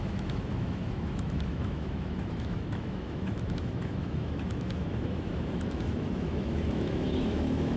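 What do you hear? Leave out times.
A motor vehicle running along a road: a steady engine hum over road noise.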